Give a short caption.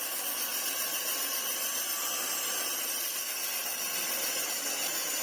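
Stand-mounted electric diamond core drill boring wet into a concrete road slab, its motor and bit running steadily with a high-pitched grinding whine.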